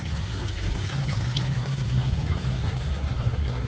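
Water from an outdoor fountain splashing and trickling into its basin, with a steady low hum underneath.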